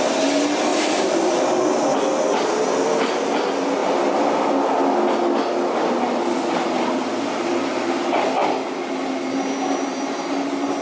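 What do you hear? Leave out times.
Shinano Railway 115 series electric train at a platform, its onboard electrical equipment humming steadily.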